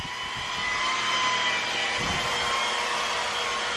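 Electric rotary polisher running on car paint with cutting compound, its motor giving a steady whine.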